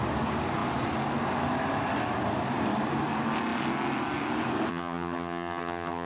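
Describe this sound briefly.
A pack of Brisca F1 stock cars' V8 engines racing around a tarmac oval, a loud, unbroken din with engines repeatedly revving up as cars accelerate out of the bends.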